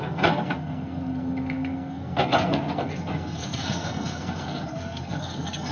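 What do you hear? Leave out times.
Hyundai 225 LC crawler excavator's diesel engine running steadily under digging load.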